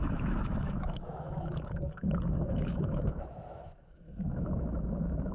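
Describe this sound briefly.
Water splashing as a scuba diver drops off a boat into a river.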